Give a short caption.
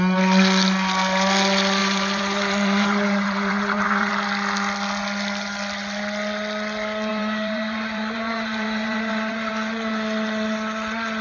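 Electric motor and propeller of a 1/12-scale radio-controlled Bluebird K3 model hydroplane: after a short steady tone.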